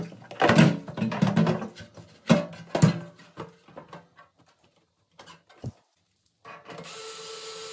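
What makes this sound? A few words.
electric screwdriver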